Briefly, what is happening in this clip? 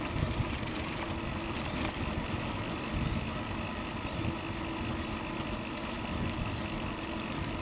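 Wind and road noise on the microphone of a camera carried on a bicycle being ridden, dense and churning.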